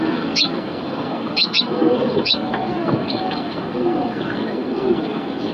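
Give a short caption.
Pigeons cooing softly in a loft.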